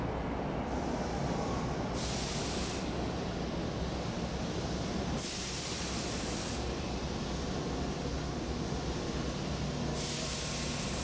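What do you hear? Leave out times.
Tobu 8000 series electric train at a station platform: a steady electrical hum with four short bursts of hissing air.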